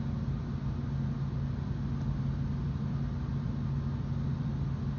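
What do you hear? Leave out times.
A steady, loud low hum, with a few faint clicks.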